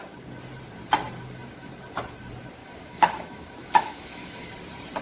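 Metal spatula cutting a steamed egg slab into pieces in a nonstick kadai, its edge knocking sharply on the pan six times, roughly once a second.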